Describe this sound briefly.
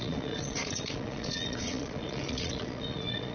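Whole roast chicken being torn apart by hand: moist squishing and tearing of skin and meat, with a few sharp crackles.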